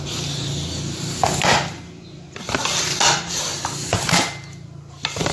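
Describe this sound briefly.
Aeroic FP08 alloy floor pump worked by hand.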